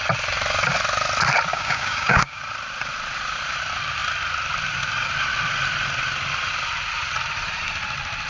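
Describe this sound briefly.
Dirt bike engine running steadily as the bike rides a rough dirt trail.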